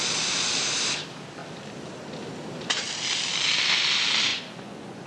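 Compressed air foam nozzle hissing as it discharges foam, in two bursts: the first cuts off about a second in, and the second runs from about two and a half seconds in until nearly four and a half seconds in.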